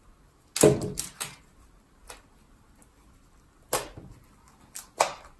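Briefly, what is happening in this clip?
White glue slime being folded and squeezed by hand to work in violet colouring, giving a series of sharp wet clicks and pops.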